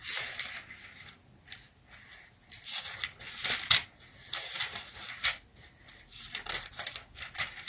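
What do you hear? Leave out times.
Thin Bible pages being leafed through: a run of irregular paper rustles and flicks as the pages are turned to find a verse.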